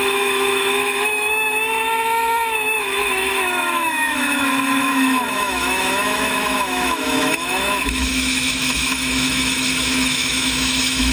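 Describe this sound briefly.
Klimov TV3-117 helicopter turboshaft engine of a modified tractor puller running at idle with a high turbine whine.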